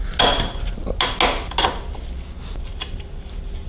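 Sharp metallic clinks and knocks of a steel bolt and hand tools against a motorcycle's rear suspension linkage as the last dog-bone bolt is worked into its hole, four strikes in the first two seconds, the first ringing briefly, then faint handling noise.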